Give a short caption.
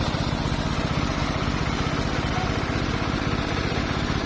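Homemade circular sawmill running steadily, its blade ripping lengthwise through a mahogany log.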